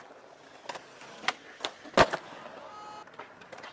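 Skateboard wheels rolling on concrete, broken by several sharp clacks of the board hitting the ground, the loudest about two seconds in.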